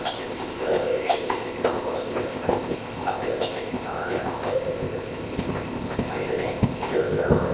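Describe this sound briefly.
A JNR 113-series electric multiple unit pulls into a station platform, its wheels rumbling and clattering over the rails.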